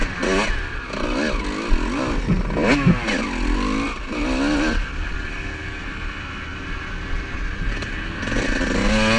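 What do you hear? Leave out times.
Dirt bike engine being ridden hard, its pitch rising and falling over and over as the rider works the throttle and gears, picked up from the rider's own helmet.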